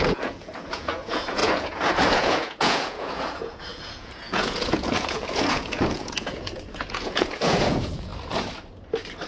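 Clear plastic bags stuffed with empty bottles and cans clinking, crunching and rustling as they are heaved and shifted inside a box truck's cargo area. The sound comes in uneven surges, with bursts of clattering glass.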